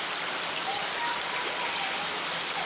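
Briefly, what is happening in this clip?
Steady rush of running water.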